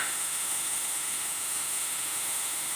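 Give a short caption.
Tomato-onion masala with kohlrabi chunks sizzling steadily in a pan over the flame.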